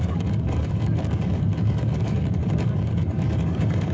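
Steady low rumble inside the cabin of a jet airliner rolling on the ground, from its engines and its movement.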